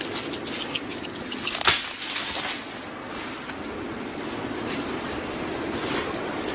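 Wet squishing and small crackling clicks from an animal moving in icy river water at the snow-covered bank, with one louder knock about one and a half seconds in. Under it runs a steady rush of flowing water.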